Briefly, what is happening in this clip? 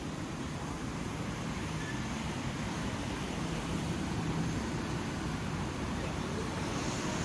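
Steady city street noise: a low rumble of road traffic passing on a busy road, with no single event standing out.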